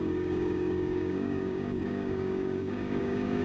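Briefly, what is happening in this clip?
Koenigsegg Regera's twin-turbo V8 at full throttle on a standing-start record run, its note rising slowly and smoothly with no gear changes, as it has a single-speed direct drive.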